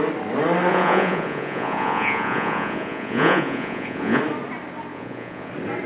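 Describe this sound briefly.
Motorcycle engine revving up and down again and again as the stunt rider manoeuvres, each rev rising and falling in pitch.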